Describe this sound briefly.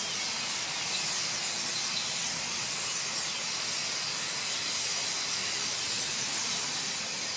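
A huge murmurating flock of common starlings, its massed calls and wingbeats blending into a dense, steady hiss.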